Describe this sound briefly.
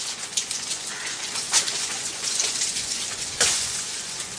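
A coconut climber working in a palm crown: dry coconut fronds rustle and swish at intervals.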